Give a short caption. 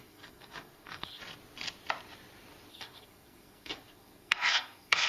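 Kernels being cut and scraped off an ear of corn on a plastic cutting board: a run of short rasping strokes.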